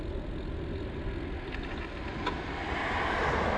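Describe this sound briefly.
Wind on the microphone and road rumble while riding a bicycle, steady throughout.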